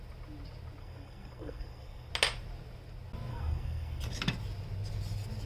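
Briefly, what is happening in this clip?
Kitchen handling noises: a few sharp clicks and clinks of utensils against the mixing bowl and counter while flour is being measured.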